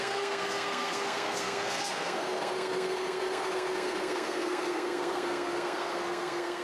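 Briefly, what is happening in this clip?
A heavy motor vehicle's engine runs with a steady drone and hiss.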